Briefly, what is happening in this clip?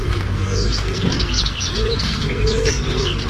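Doves cooing, a string of short low coos.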